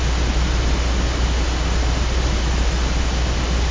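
Steady low electrical hum with even hiss: the recording's own background noise, with nothing else happening.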